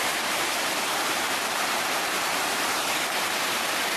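Floodwater pouring across and over the edge of a paved lot: a steady, unchanging rush of moving water.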